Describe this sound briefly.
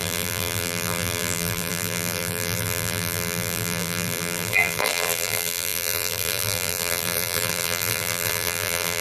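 Onions and spices frying in oil in a metal pot, sizzling steadily.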